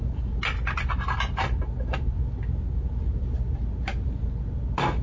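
Clear plastic card cases clicking and tapping as they are handled, with a quick cluster of clicks about half a second in, a couple of single clicks after, and one louder knock near the end. A steady low hum runs underneath.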